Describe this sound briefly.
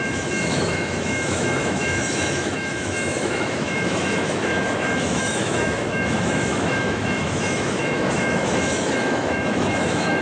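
Double-stack intermodal freight cars rolling past, a loud steady rumble of wheels on rail with a faint rhythmic clatter over the joints, and a steady high-pitched squeal on top.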